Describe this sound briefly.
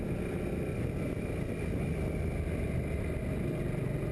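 Suzuki M800 motorcycle's V-twin engine running at road speed, heard from a camera mounted on the bike, its pitch rising and falling as the speed changes, with heavy wind noise on the microphone.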